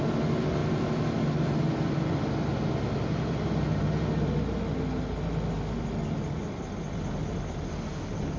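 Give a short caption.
Bus engine heard from inside the cabin at the back seat, running with a steady low hum.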